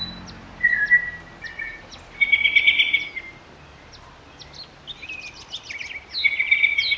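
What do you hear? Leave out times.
Wild songbirds singing.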